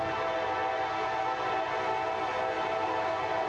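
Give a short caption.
Diesel freight locomotive's air horn sounding the grade-crossing pattern: two long blasts, a short one.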